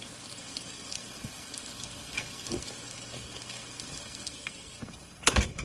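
Heavy rain falling steadily, a hiss of drops on a wooden deck and gravel with scattered light taps. About five and a half seconds in, a couple of loud knocks stand out above the rain.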